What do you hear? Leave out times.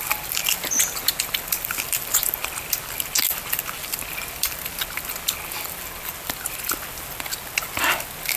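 Close-up eating sounds of roast chicken being bitten and chewed by hand, heard as many short, sharp smacking clicks.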